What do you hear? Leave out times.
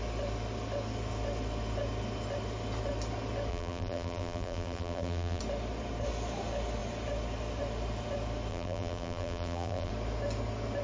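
Operating-room hum with a quick, regular beeping from a patient monitor keeping time with the anaesthetised dog's pulse, plus a few faint clicks from steel surgical instruments.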